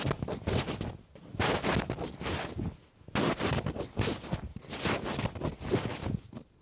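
Karate uniform fabric swishing and snapping in short bursts, a cluster every second or so, as blocks are thrown in quick repetition, with light scuffs of bare feet on foam mats.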